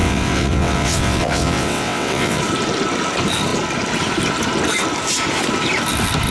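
Sea water sloshing and trickling around a boat's hull, with wind noise and a few faint, irregular clicks.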